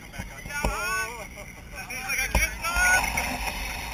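Radio-controlled rock crawler driving down over rocks: the whine of its small electric motor rises and falls, with a couple of brief knocks and faint indistinct voices.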